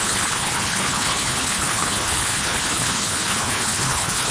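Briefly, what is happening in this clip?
The Nardis waterfall rushing steadily as it pours down a steep rock face in several streams, an even, unchanging hiss of falling water.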